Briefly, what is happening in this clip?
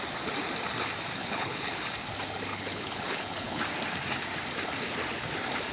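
Steady wash of wind and water noise outdoors.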